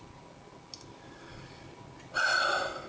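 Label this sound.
sigh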